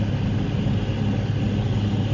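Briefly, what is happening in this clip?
1975 Dodge Bighorn semi tractor's diesel engine pulling steadily on the road, heard from inside the cab as a constant low drone over road noise.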